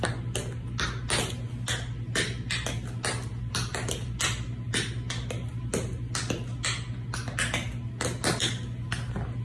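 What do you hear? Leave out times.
Metal taps on patent-leather tap shoes striking a hard floor.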